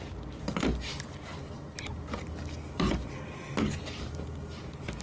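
Three sharp thumps about half a second in, about two and a half seconds in and just under a second after that, then a quieter one near the end, with faint rustling between them.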